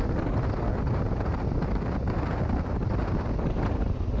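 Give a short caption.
Steady wind noise buffeting the microphone of a rider on a BMW F800 motorcycle under way, with the bike's parallel-twin engine and road noise running underneath.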